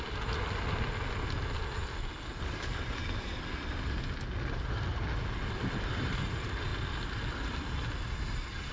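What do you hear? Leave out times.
Mountain bike riding fast down a packed-dirt trail: steady wind rush over the action camera's microphone with the rumble of the tyres rolling over the dirt.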